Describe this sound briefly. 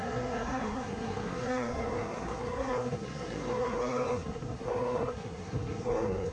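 Motorcycle engines running at riding speed, the pitch wavering up and down with throttle changes over a steady rushing noise.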